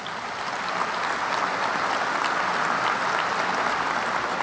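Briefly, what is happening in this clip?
Audience applauding.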